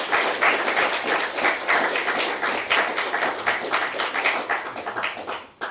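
Audience applauding: dense clapping that thins to a few last claps and stops about five and a half seconds in.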